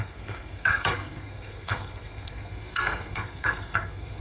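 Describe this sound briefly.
Metal spoon clinking and scraping against a ceramic bowl while stirring spices into curd, in irregular taps and short scrapes.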